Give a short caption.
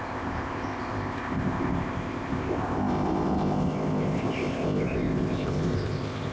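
Road vehicle noise.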